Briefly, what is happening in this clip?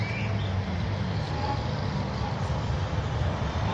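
Outdoor city ambience: a steady low rumble.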